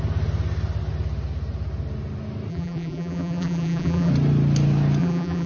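A motor vehicle engine running close by, a low pulsing hum that swells louder around four seconds in and then eases off, with a couple of faint light clicks over it.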